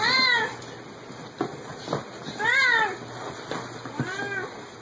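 A cat meowing three times, each call rising and then falling in pitch, the third one fainter. A couple of soft taps come between the first two meows.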